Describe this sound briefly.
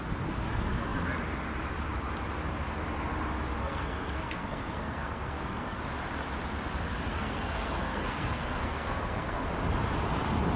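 Steady rumble of road traffic.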